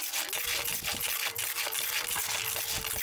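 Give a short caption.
Gravel being moved off a trailer bed into a steel wheelbarrow: stones rattling and scraping.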